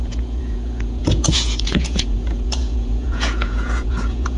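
A few sharp clicks and light knocks, the loudest about a second in, from lip gloss tubes and their cardboard boxes being handled on a tabletop, over a low steady hum.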